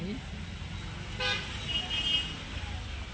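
Low, steady road-traffic rumble with a short, high vehicle horn beep about two seconds in, following a brief toot a moment before.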